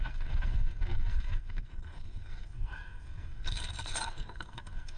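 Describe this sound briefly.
Metal wrenches and sockets clinking, rattling and scraping as they are handled in a plastic tool case, in clusters with a few sharp knocks, over a low steady rumble.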